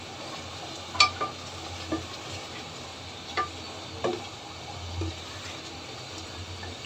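Wooden spoon stirring chicken rezala in a metal cooking pot, knocking against the pot about six times, over a steady sizzle of the thick sauce simmering.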